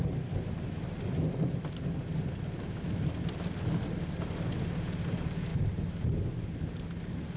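Steady low rumble of thunderstorm noise: rain and wind, with no distinct thunderclap.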